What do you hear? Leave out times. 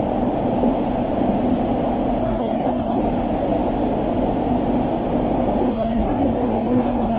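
Steady, low background noise of the show-jumping arena, an even hiss with a faint hum and no distinct events.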